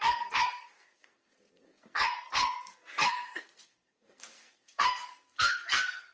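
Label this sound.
puppy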